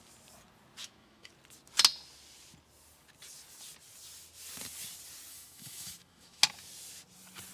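A few sharp clicks, the loudest about two seconds in with a brief ringing tail, and a stretch of soft rustling: fittings inside a van's cabin being handled and operated.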